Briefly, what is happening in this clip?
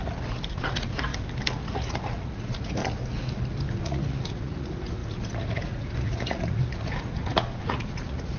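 A pitbull–German shepherd mix dog gnawing on a frozen raw pig's foot: irregular crunches and clicks of teeth on bone and frozen skin, over a steady low hum.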